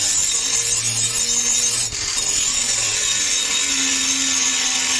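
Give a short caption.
Angle grinder grinding the steel of a meat cleaver blade: a steady high hiss of the disc on metal, with the motor's hum shifting in pitch as it bears on the work.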